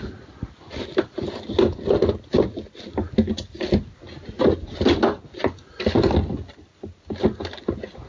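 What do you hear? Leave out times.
Handling noise.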